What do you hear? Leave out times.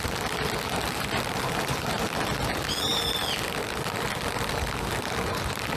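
Steady hiss of spring rain falling through the trees and onto a wet boardwalk.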